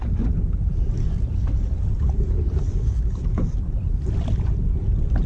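Steady wind rumble on the microphone over water lapping against a small boat's hull, with a few faint ticks.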